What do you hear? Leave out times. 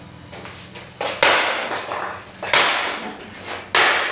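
Sledgehammer smashing into a wooden sculpture built of pallets and painted boards.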